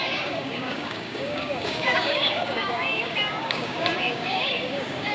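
People talking in high-pitched voices, with outdoor background noise.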